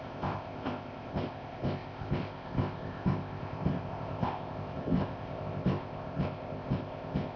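Steady hum of a nano cube reef aquarium's running equipment (pump and fans), with a regular knocking about twice a second that starts about half a second in.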